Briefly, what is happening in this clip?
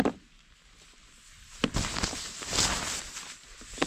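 Someone putting on and lacing shoes on a wooden deck: scattered knocks of the shoes against the boards, with rustling of tent fabric and clothing throughout.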